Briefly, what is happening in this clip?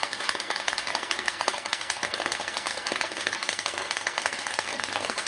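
Electric arc welding on a steel box-section frame.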